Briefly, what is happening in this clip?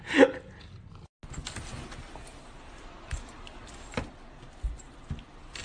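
A cat vocalizing while its back is scratched.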